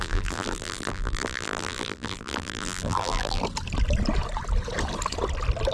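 Foil-lined Mountain House meal pouch crinkling as it is handled, in quick sharp crackles. From about two and a half seconds in, lake water trickling and gurgling as a soft plastic Sawyer Squeeze filter pouch is dipped in and fills.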